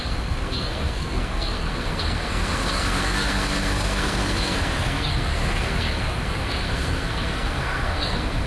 誠安公園, Da'an Dist., Taipei City - in the Park
Hot weather, Bird calls
Taipei City, Taiwan, June 2015